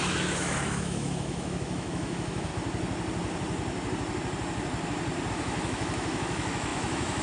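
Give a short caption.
Heavy diesel trucks running uphill and passing close by, with a deep, steady engine drone.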